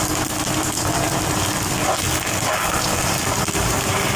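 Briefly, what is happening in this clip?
Maida dosa batter sizzling faintly on a hot dosa griddle while a steel ladle spreads it thin.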